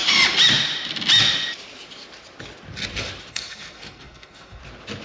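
Cordless drill driver driving a screw into the door frame's side part: a motor whine that rises in three short trigger pulls, then stops about one and a half seconds in. After it come light clicks and handling noises.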